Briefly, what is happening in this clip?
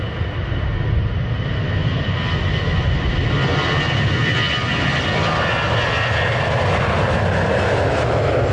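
The twin CFM56 turbofan engines of an Airbus A321-211 at takeoff thrust during the takeoff roll.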